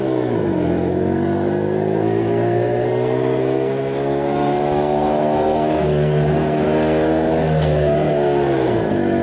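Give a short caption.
Classic motorcycle engine under way, heard from the rider's seat.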